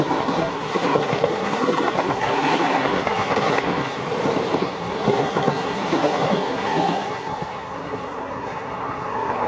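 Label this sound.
passenger train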